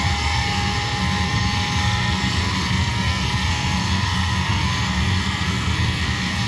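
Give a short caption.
Ilyushin Il-76TD's Soloviev D-30KP turbofan engines running on the ground during engine start-up.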